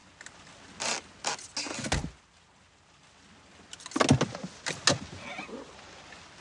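Plastic clicks and knocks of a dashboard phone cradle being fitted to a car's air vent and a phone pushed into its clamp, in two groups of sharp taps, one with a dull thud.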